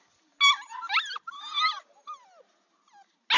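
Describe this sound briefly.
Seven-week-old Australian labradoodle puppies yipping and whining in short, high-pitched calls.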